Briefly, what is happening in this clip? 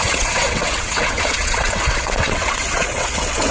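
A pair of bullocks and a wooden plough sloshing through a flooded paddy field: irregular wet hoofsteps and splashes in the mud, over a steady high hiss.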